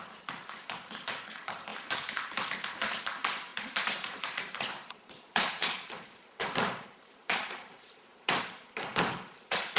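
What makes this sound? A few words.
tapping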